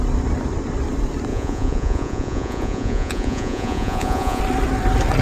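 Steady wind rumble buffeting the microphone while moving along the path. A faint thin tone comes in about two-thirds of the way through, and there is a short louder swell just before the end as other cyclists come close.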